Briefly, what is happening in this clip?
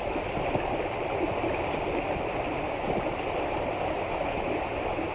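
Small rocky river running steadily over stones and shallow riffles.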